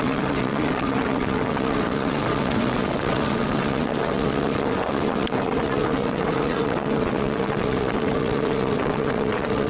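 Motorboat engine running steadily at towing speed, its note dipping slightly about seven seconds in, with wind buffeting the microphone and the wake churning behind the boat.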